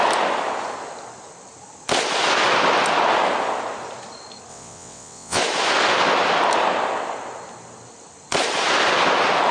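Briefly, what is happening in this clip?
Taurus Model 66 .357 Magnum revolver fired slowly.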